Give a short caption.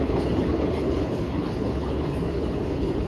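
Market-Frankford Line subway train pulling out of an underground station.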